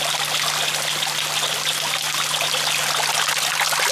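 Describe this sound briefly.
Water trickling and dripping as it seeps over a fern-covered rock face and drips into a creek pool, a steady splashing that changes character at a few cuts.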